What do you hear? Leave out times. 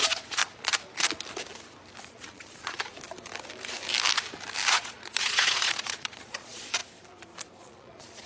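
A sharp click.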